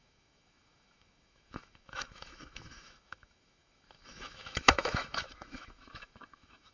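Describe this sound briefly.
Indistinct, muffled voice heard in several irregular bursts with pauses between.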